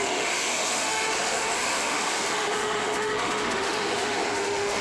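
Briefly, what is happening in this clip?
Steady, loud rattling and clattering din from a trackside grandstand crowd, with sustained horn-like tones mixed in.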